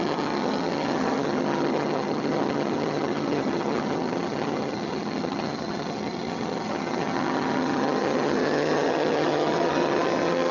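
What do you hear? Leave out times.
Triumph Daytona 675's three-cylinder engine under hard acceleration on track, revs climbing and dropping at each upshift.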